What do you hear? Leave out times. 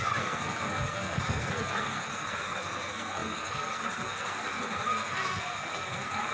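Busy street ambience: indistinct voices of people talking nearby over a steady hum of traffic.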